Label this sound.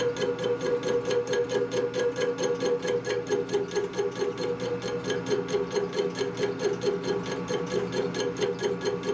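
machine tool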